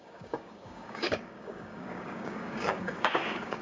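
Cardboard packaging being handled: the boxed MacBook Pro is lifted and slid against its brown cardboard shipping carton, giving a scraping rustle with a few light knocks.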